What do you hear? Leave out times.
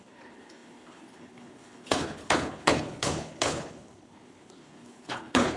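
Dead blow hammer striking a Dana 60 front axle spindle again and again, in quick runs of several blows with short pauses between. The spindle is stuck and is being knocked loose.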